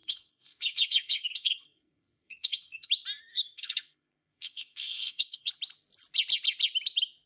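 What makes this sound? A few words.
songbird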